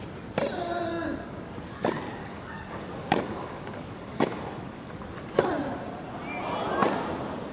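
Tennis rally on a grass court: rackets striking the ball seven times, about one hit every second and a quarter, with a player's grunt after some of the hits.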